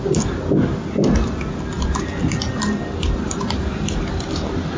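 Computer keyboard being typed on, a scatter of soft, irregular key clicks as an email address is entered. A brief, louder low sound comes about a second in.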